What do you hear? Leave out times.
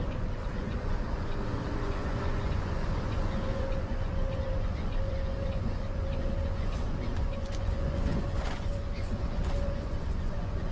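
Coach bus on the move: a steady low engine and road rumble with a thin droning tone above it that wavers slightly.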